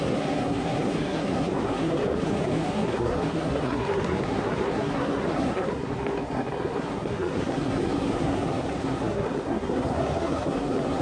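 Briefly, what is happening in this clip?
The Halco 29 motorboat running at cruising speed, its engine droning steadily over the rush of water and wind.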